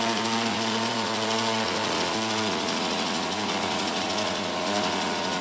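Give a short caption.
Small single-cylinder GX160-type 5.5 hp petrol engine running steadily, driving a grass chopper.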